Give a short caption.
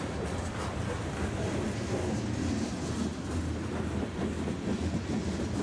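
Freight cars of a passing train rolling by at close range: a steady low rumble of steel wheels on the rails.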